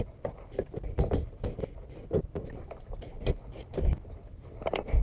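New all-aluminium Mishimoto radiator being pushed and worked down into a tight fit against the fan shroud and mounts, with irregular knocks, clicks and scraping. The loudest knock comes near the end.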